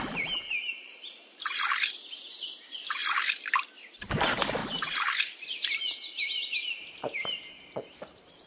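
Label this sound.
cow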